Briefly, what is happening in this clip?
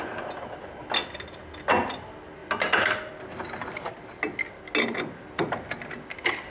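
Metal lathe cutting a cast water-pump casing.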